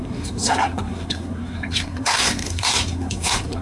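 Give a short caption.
Close-miked eating sounds: chewing and wet mouth clicks.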